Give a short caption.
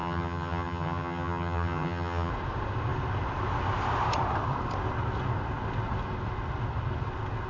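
Steady wind rumble and road noise on a bicycle-mounted action camera while riding.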